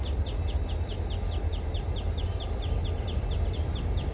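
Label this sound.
bird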